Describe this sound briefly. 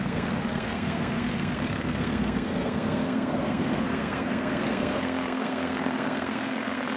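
Several dirt-track racing go-kart engines running together as the karts race around the track, a steady drone.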